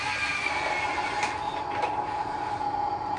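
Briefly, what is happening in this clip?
Huina 1583 RC dump truck's small electric drive motor and gearbox whirring as it drives across a concrete floor and climbs a metal ramp, with a rising whine during two spells of driving, scattered clicks, and a steady hum.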